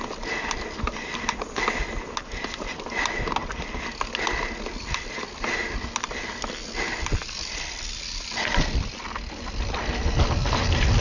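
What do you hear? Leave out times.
Mountain bike ridden hard over a rough dirt trail, its frame and chain rattling in a dense run of sharp clicks.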